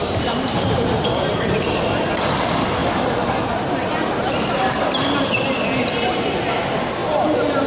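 Badminton mixed-doubles play on an indoor court: rackets striking the shuttlecock in sharp short taps and court shoes squeaking briefly on the court mat, against a steady background of hall chatter.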